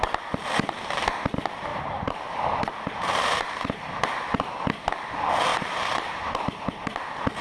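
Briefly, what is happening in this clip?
Aerial fireworks bursting overhead in quick succession.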